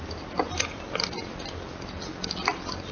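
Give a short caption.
Soft, scattered clicks and rustling of a shoelace being threaded through the holes of a paper lacing card by hand.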